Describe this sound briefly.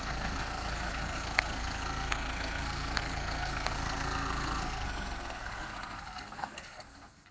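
Kubota farm tractor's diesel engine running as it drives up a gravel track towing a trailer, growing louder as it approaches.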